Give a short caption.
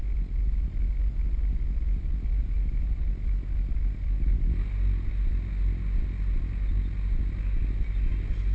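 Automatic car wash heard from inside the car's cabin: a steady low rumble with water jets spraying against the body and windows, the spray growing heavier in stretches.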